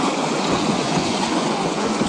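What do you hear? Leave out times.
River current rushing steadily: fast, powerful flowing water.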